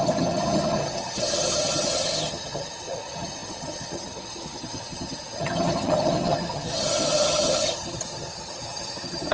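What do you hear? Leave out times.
A scuba diver breathing through a regulator in a slow, even cycle: a hiss on each inhale and a bubbling rush on each exhale.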